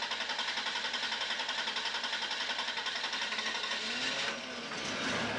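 Car V6 engine cranking on its electric starter in a steady, rapid rhythm for about five seconds before it catches, briefly rises in revs and settles into a running idle. The engine is hard-starting: it takes a long time to start.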